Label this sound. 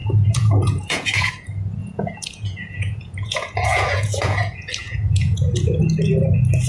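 cutlery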